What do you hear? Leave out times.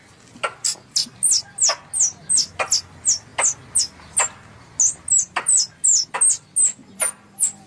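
Plantain squirrel (tupai kelapa) call used as a hunting lure.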